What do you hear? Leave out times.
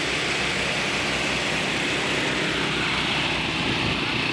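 Motorised rice thresher: a small petrol engine running steadily, driving the threshing drum through a belt.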